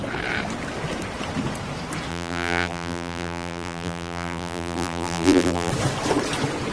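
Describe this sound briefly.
Antarctic shore water trickling and lapping among floating brash ice.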